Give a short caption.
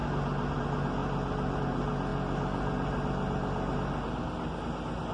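Caterpillar crawler excavator's diesel engine running steadily under a working load as the boom and bucket move.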